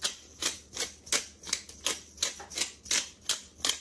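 Hand-twisted black pepper grinder ratcheting as it grinds pepper, a steady run of sharp clicks at about three a second.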